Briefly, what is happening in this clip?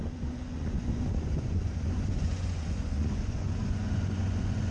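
Motorcycle engine running under way, heard from a camera mounted on the bike, with wind noise over the microphone.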